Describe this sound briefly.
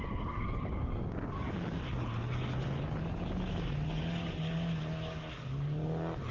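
A drift car sliding through a corner, its rear tyres skidding and squealing.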